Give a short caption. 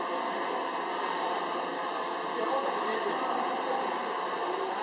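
DJI Phantom 3 Professional quadcopter hovering, its propellers giving a steady hum, mixed with the chatter of a crowd.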